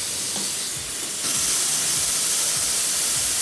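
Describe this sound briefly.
Mavam under-counter espresso machine.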